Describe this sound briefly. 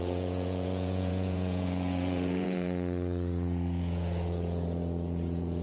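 CubCrafters XCub bush plane's engine and propeller, throttled up from idle.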